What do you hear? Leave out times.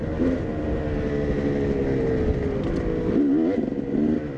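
Dirt bike engine at race pace, revving up and falling back over and over as the rider accelerates, shifts and backs off through the track's straights and turns.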